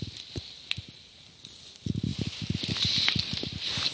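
Goats nosing at the camera: a few soft bumps and clicks, a quieter stretch, then from about halfway through a quick run of soft bumps and rubbing right on the microphone.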